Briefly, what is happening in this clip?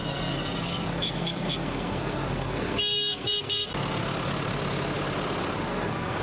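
Diesel engines of a line of farm tractors running in the street.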